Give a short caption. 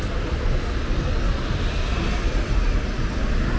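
City street traffic: a steady rumble of passing cars.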